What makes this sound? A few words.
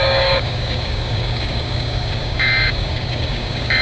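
EAS tones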